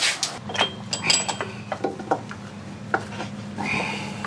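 Hand wrench clinking and ticking on the carburetor mounting nuts of an Evinrude 15 hp outboard as the carburetor is unbolted: a string of light, irregular metallic clicks and taps, some briefly ringing.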